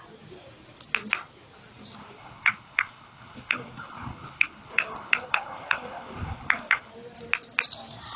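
Typing on a smartphone's on-screen keyboard: about a dozen short, sharp key clicks at uneven spacing as a word is entered letter by letter.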